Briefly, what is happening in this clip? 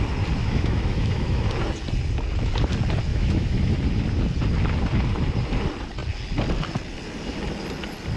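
Wind buffeting the microphone of a camera on a mountain bike, mixed with tyres rolling over a packed dirt trail and knocks from bumps.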